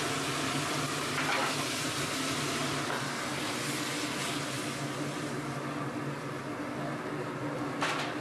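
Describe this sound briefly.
Braised pig's trotters sizzling in a pan over a gas burner flame, over a steady low hum.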